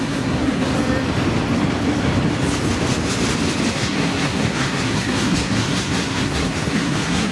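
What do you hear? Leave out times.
Union Pacific autorack freight cars rolling past at speed: a steady, loud rumble of steel wheels on the rails, with a clickety-clack of wheels over the rail joints.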